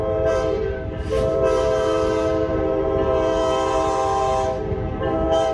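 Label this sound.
train horn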